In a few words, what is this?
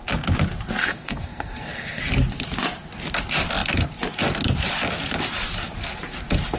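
pipe coupling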